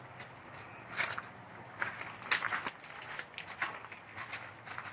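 Footsteps in slide sandals crunching on loose gravel: a few uneven steps, the loudest about two and a half seconds in.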